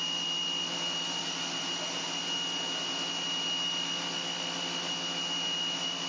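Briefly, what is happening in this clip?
Pressure washer running steadily: a high, unchanging motor-and-pump whine over the hiss of the water jet spraying onto car paintwork.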